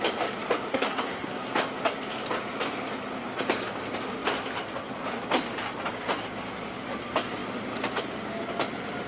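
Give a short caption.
Passenger train and the manual rail trolley coupled behind it rolling slowly along the track, steel wheels clicking irregularly over the rail joints over a steady rumble.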